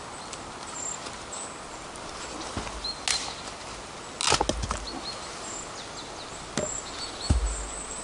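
Knife cutting vegetables on a board: scattered sharp knocks, the loudest about three seconds in, with a quick cluster of them a second later and more near the end.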